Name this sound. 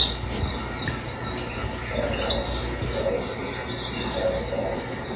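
television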